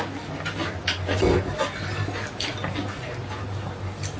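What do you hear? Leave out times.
Small dinner-table noises: soft clicks and mouth sounds over a low hum.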